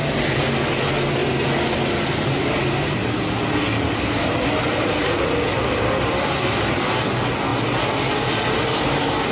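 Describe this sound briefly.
Dirt-track race car engines running laps around a clay oval. The pack makes a continuous din that swells and wavers as cars pass close.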